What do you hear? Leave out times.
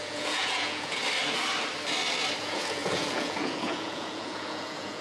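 Tracked excavator diesel engines running with a steady hum.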